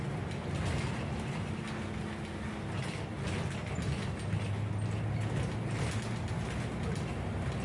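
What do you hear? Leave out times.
Interior sound of a Scania N94UB single-decker bus under way: steady low engine and drivetrain running.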